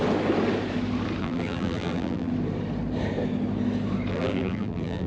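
Steady low mechanical hum from the boat, with water sloshing and splashing at the stern, loudest in a surge right at the start and again more softly a few seconds later.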